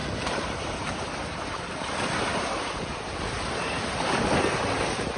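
Wind buffeting the microphone, with small waves lapping against a rocky lakeshore; a steady, even rush without distinct events.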